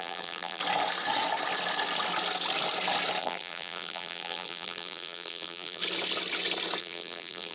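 Engine coolant (orange Dex-Cool) pouring from a loosened lower radiator hose and splashing steadily into a plastic drain bucket. The stream grows heavier toward the end.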